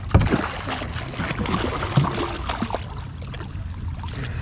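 Water splashing and trickling around a kayak, with sharp knocks and clatters of handling against the hull, the loudest about half a second in.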